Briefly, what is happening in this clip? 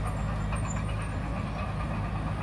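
Bulldozer diesel engine running steadily.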